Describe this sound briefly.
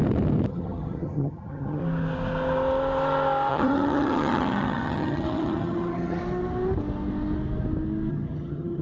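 Audi S4 B5's twin-turbo V6 exhaust, heard close up at the rear of the car under hard acceleration: the engine pitch climbs steadily through each gear.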